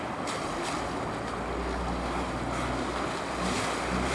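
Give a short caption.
River water sloshing and lapping, with a steady rush and a low rumble underneath that swells and fades.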